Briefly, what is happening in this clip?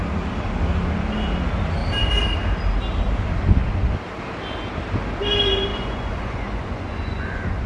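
Low rumble of an approaching Vande Bharat electric train set.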